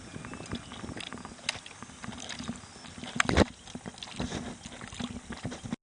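Small waves lapping and slapping against the hull of a small rowing boat, with scattered light knocks and a louder thump about three seconds in.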